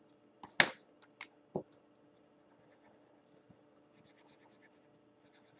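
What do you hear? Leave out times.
Felt-tip markers scratching softly on paper in short strokes.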